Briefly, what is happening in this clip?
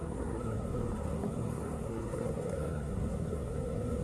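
Small single-cylinder engine of a 2024 Honda Navi mini-bike running steadily at cruising speed, heard from on board while riding, over an even rush of road and wind noise.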